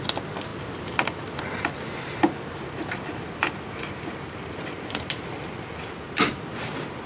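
Scattered small clicks and taps of locking pliers (mole grips) with plastic pads being worked onto a rubber brake hose to clamp it shut, with one louder sharp click about six seconds in.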